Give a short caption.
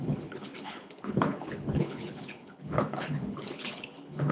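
Tap water running into a plastic basin of green plums while hands stir and rub the fruit, splashing.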